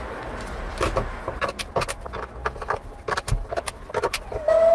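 Screwdriver clicking and knocking on screws and hard plastic as screws are backed out of a speaker cabinet and set down, with light rattles between. Near the end a steady whistle-like tone starts and slowly rises in pitch.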